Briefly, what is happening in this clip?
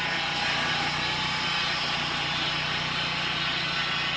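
Portable band sawmill's engine running steadily while the band blade cuts through a log. The sound swells slightly.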